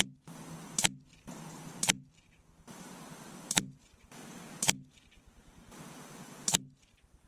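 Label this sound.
pellet impact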